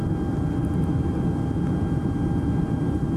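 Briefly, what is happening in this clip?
Steady cabin roar inside a Boeing 747SP airliner in flight, the low rush of engines and airflow, with a thin steady whine over it. The wing flaps are extended for the approach.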